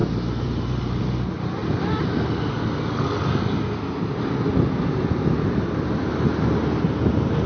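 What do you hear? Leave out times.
Moving traffic beside a concrete mixer truck: engine and road noise throughout.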